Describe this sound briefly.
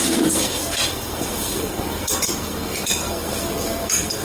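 Cutlery clinking against plates and bowls at a dinner table: a handful of scattered, sharp clinks over a quiet room.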